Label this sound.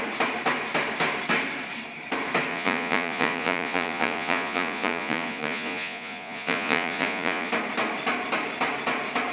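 power hammer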